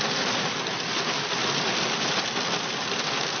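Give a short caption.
Hail pelting the roof and windshield of a car, heard from inside the cabin: a dense, steady drumming with no let-up.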